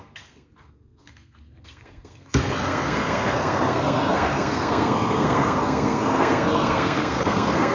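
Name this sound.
blower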